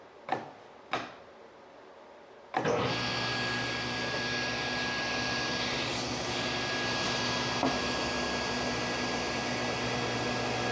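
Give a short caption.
A few sharp wooden knocks.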